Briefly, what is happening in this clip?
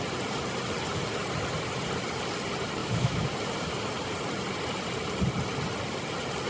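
Steady roar of water pouring over a dam spillway and rushing through rocky rapids.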